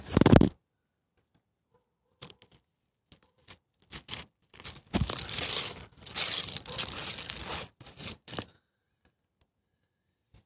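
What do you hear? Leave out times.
Handling noise: rubbing, scraping and clicking against the recording device's microphone in irregular bursts.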